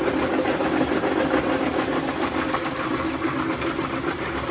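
Paddy-field dewatering pump running steadily: a continuous motor hum with water churning out of its outlet box into the canal.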